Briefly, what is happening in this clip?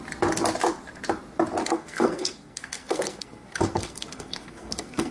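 Joints and parts of a Transformers Masterpiece Optimus Prime toy clicking and knocking as the front wheel sections are rotated around by hand, many small irregular clicks.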